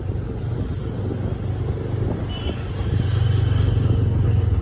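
Motorcycle engine running while riding in city traffic, with road and wind noise. The engine rumble grows louder about three seconds in.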